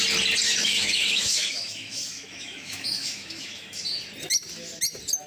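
Caged birds chattering and squawking, dense and loud for about the first second and a half. It then thins out to a few short, sharp chirps.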